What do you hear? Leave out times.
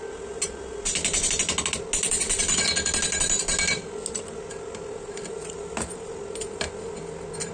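Stick (arc) welding, tack-welding steel pipe rings onto a steel plate.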